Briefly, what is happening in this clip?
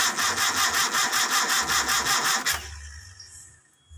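Starter motor cranking a long-dormant carbureted engine in three attempts, each an even rhythmic chug. The third attempt is shorter and choppier. The engine does not catch and run; the jumped batteries are going flat fast.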